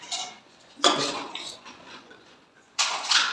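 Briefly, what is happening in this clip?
Pani puri being eaten: crisp hollow puri shells cracked open by hand and crunched in the mouth, with light clinks of steel plates and bowls.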